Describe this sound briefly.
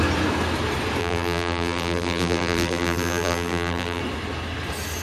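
Passenger train pulling away behind two diesel locomotives: a steady low engine drone with the rumble and clatter of the coaches' wheels over rail joints and points, and a little wheel squeal.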